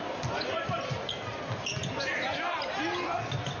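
Basketball being dribbled on a hardwood arena court, a series of sharp bounces, with brief sneaker squeaks and crowd noise around it.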